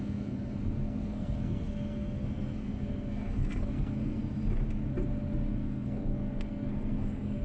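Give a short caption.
Kobelco SK250-8 excavator's diesel engine running steadily under working load, heard from the operator's cab.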